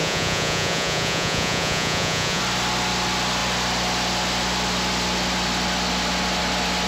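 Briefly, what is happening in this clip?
Onan Performer 16 twin-cylinder engine of a Lincoln Ranger 8 welder/generator running at a steady speed, loud and close, with an even hum that does not change.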